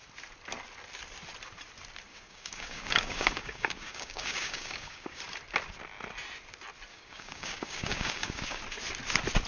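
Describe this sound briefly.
ICE Adventure recumbent trike rolling down a rough dirt trail: tyres crunching over dirt, stones and roots, with the frame and drivetrain rattling in uneven surges as the ground gets rougher.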